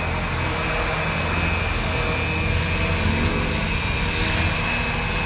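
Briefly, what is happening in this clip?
Align T-REX 470LM electric RC helicopter in flight: a steady high-pitched whine from its motor and rotors.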